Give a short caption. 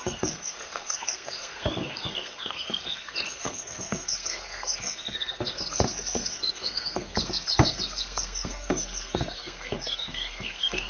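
Gloved hand squishing and turning sliced potato, spinach and onion in a thick, wet gram-flour batter in a plastic bowl.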